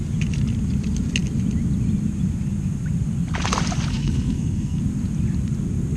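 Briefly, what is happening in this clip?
Steady low rumble of wind buffeting the camera microphone on a kayak.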